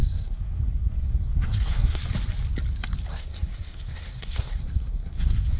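A hooked threespot catfish thrashing and splashing at the surface of shallow water as it is drawn in to the bank, a run of splashes from about one and a half seconds in until about four and a half seconds in, over a steady low rumble.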